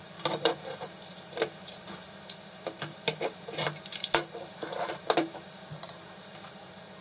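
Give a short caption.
Hard plastic instrument-cluster parts and small tools being handled and set down on a table.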